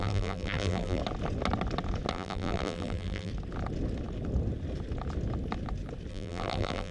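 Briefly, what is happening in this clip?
Mountain bike ridden over a rough, stony forest trail, heard from a camera on the bike or rider: a steady rumble of wind and tyres.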